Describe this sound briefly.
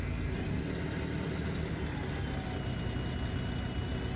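Mercedes-Benz O500UA articulated city bus's OM 457 straight-six diesel with an open exhaust, heard from inside the bus while under way through its Voith automatic gearbox. The engine note rises and falls with the bus's speed.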